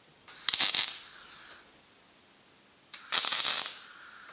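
Two brief tack welds with a wire-feed welder on the worn retaining pins of a Caterpillar D6C thermostat, each a short crackling arc of about half a second: one near the start, one about three seconds in.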